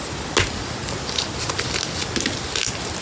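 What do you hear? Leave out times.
Gym chalk being crushed and crumbled by hand: dry, crisp crunching and crackling, with irregular sharp snaps as chalk pieces and painted chalk tiles break.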